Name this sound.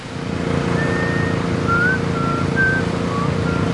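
engine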